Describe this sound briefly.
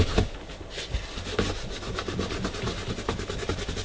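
A paper towel wet with adhesive remover is rubbed back and forth over a Lumix compact camera's body, wiping off the gluey residue of its broken-down rubber coating.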